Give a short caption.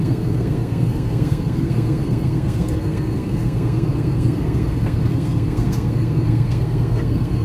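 Steady cabin rumble of an Airbus A350-900 in flight: the Rolls-Royce Trent XWB engines and the airflow over the fuselage make one even, deep drone that holds level throughout.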